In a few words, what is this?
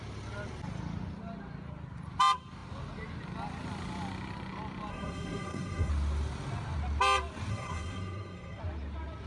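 car horn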